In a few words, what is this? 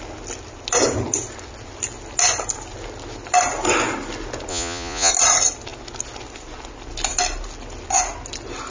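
spatula on pan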